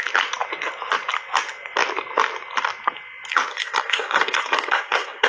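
Reshaped passionfruit ice coated in matcha powder crunching between the teeth as it is chewed: a quick, irregular run of sharp cracks, easing briefly about halfway through and then coming thick and fast again.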